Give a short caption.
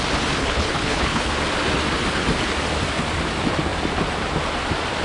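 Water splashing and rushing around a 2021 Jeep Gladiator Rubicon's tyres as it drives up a creek bed.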